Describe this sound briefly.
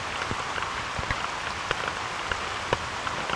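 Steady rain, with many separate drops ticking sharply on a hard surface close to the microphone.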